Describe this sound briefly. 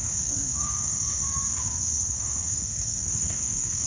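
Steady high-pitched insect chorus, a constant even buzz, over a low background rumble.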